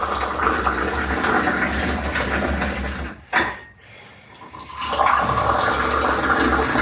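Tea poured from a height out of a metal Moroccan teapot into a small glass, the stream splashing steadily into the glass. It stops about three seconds in, a brief knock follows, and a second pour starts about a second later.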